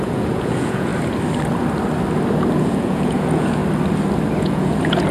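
Steady low outdoor rumble at the lake shore with a faint low hum, and a few faint short chirps about five seconds in.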